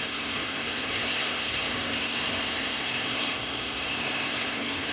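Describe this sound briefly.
Honda backpack brush cutter fitted with a rice-harvesting blade, its engine running at high speed.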